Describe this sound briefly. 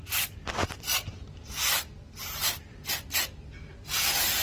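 Aerosol spray can hissing in a string of short bursts onto a rusty steel gun receiver.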